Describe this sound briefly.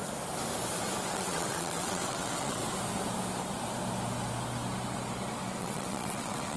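Mitsubishi Fuso Canter dump truck's diesel engine pulling steadily up a steep incline under a full, tarped load, its low drone shifting a little in pitch.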